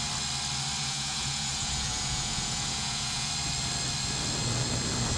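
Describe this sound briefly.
Small quadcopter drone's electric motors and propellers whining steadily, heard from the drone's own camera.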